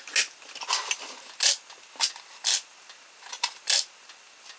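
Magnetic coil-and-magnet rudder actuator snapping the rudder left and right, the magnet clicking against its stop cut from an old CD: about seven sharp clicks at uneven spacing.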